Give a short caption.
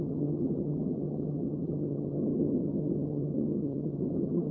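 Steady, muffled low rumble of underwater ambience, with nothing in the upper range.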